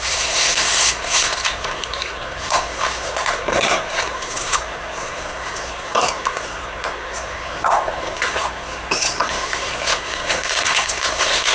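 Hand handling of a hard plastic egg-shaped Pavlova Magic container: the paper wrapper peeled off and scattered clicks and knocks of the plastic shell, the loudest about three and a half seconds in. Near the end, a foil sachet crinkles as it is pulled out and handled.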